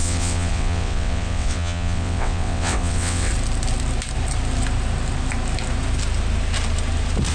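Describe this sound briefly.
Paper and foam packaging handled: checkered burger paper crinkling as it is wrapped, a foam clamshell box closing, and a brown paper bag rustling, with scattered crackly clicks. A steady low mechanical hum from the food truck's kitchen equipment runs underneath.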